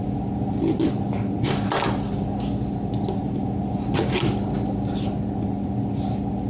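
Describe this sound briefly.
A paring knife cutting a sweet potato into chunks on a thin plastic cutting mat over a wooden table: scattered, irregular knocks as the blade goes through and strikes the mat.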